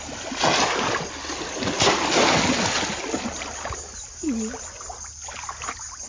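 Water splashing as bamboo polo fish traps are plunged down into shallow river water by people wading, with the loudest splashes about one second and two seconds in. From about four seconds in it settles to quieter sloshing as hands feel about inside the traps.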